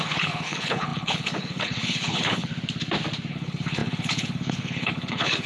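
A small engine running steadily with a fast, even low pulse, with scattered knocks and rustles over it.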